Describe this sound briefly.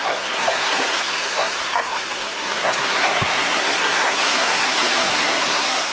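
Small waves washing steadily onto a sandy beach, with dogs barking now and then throughout.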